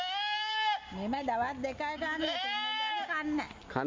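A goat bleats twice, each call about a second long and rising then falling in pitch.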